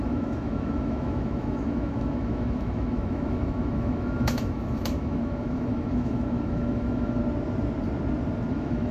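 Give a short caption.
MAN city bus heard from inside the passenger cabin while under way: a steady drive hum with a low road rumble.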